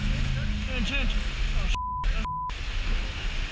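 Rough sea water churning and surging around kayaks inside a sea cave, a heavy low rumble on the camera's microphone, with shouting voices. About one and a half seconds in, two short censor bleeps half a second apart blank out everything else.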